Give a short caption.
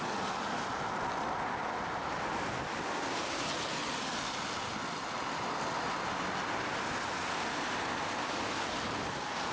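Road traffic passing on a wet road: the tyre hiss swells and fades as cars go by, over steady wind noise on the microphone.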